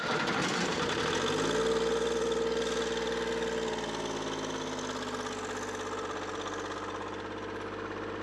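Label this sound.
backhoe engine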